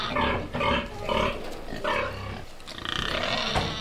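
Pigs squealing and grunting: a run of short calls, then a longer squeal near the end.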